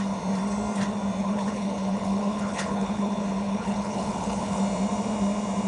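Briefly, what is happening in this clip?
Forge press running with a steady loud hum while its dies squeeze a glowing Damascus steel billet, with scattered sharp clicks.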